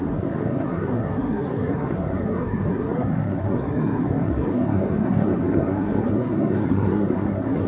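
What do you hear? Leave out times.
Freight cars rolling over old bolted jointed rail at track level: a steady rumble of wheels on rail.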